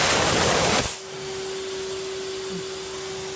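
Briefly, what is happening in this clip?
Vacuum cleaner running steadily with a constant whine, while a steam-vacuum nozzle on a steam cleaner lets out about ten short, loud hisses of steam at uneven intervals.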